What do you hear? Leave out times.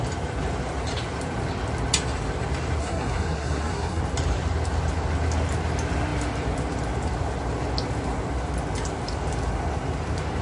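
Dough cakes frying in hot oil over a low flame: a steady sizzle with scattered small pops and crackles, over a steady low rumble.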